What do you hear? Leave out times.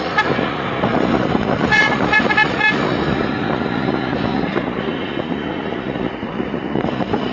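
Motorcycle horn honking.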